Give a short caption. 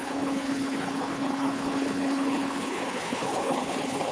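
Kobelco SK140 hydraulic excavator's diesel engine running under load as it digs and swings soil into a dump truck.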